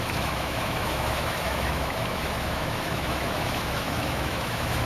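Steady rushing noise of a small tour boat on choppy sea water, with a low rumble underneath.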